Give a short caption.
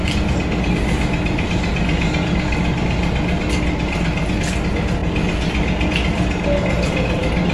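Steady low machine hum with a few faint, short clicks as a hand mixes rice on a plate.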